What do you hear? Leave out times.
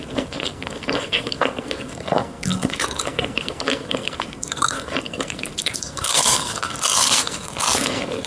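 Close-up eating sounds: crispy fried chicken samosa pastry being bitten and chewed, with wet mouth clicks throughout.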